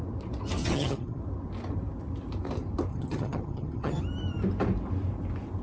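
A cat's short, high mew that rises and falls, a little past the middle. Around it are faint rustles and light scratches of cats moving on a carpeted cat tree.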